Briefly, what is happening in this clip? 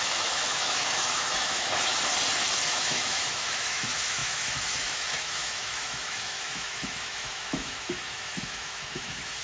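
Hot golden caramel sizzling and bubbling hard just after water has been poured onto it, stirred with a silicone spatula in a small saucepan.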